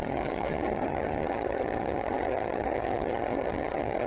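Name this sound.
river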